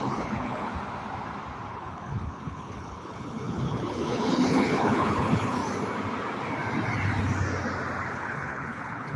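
Road traffic: cars driving past on a street, the tyre-and-engine noise swelling louder about halfway through and again near the end.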